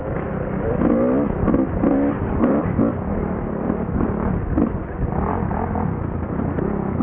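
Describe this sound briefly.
Dirt bike engines running.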